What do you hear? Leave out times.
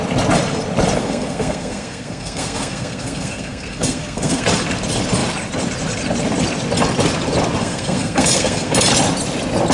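KTM-5 (71-605) tram running past on heavily worn track, with a steady mechanical rattle and many sharp knocks from its wheels on the rails.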